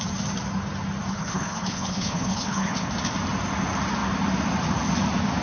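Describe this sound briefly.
A motor vehicle engine running nearby over steady road-traffic noise, its low hum swelling and fading in loudness.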